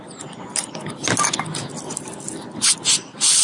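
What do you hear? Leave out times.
Flat-blade screwdriver scraping caked rust and grime off the metal gear head of an old angle grinder.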